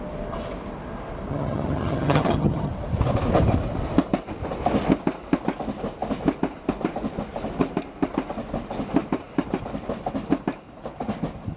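Gatwick Express Class 442 electric train passing through at speed. Its rumble grows louder about one and a half seconds in, then the wheels clack steadily over the track as the coaches go by.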